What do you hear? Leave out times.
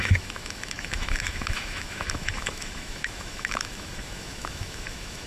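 Light rain: scattered raindrops ticking irregularly on leaves and wet pavement over a faint steady hiss.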